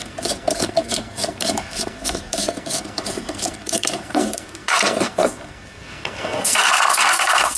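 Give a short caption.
Clicks, clinks and knocks of small plastic and metal parts being handled as an old table fan is taken apart.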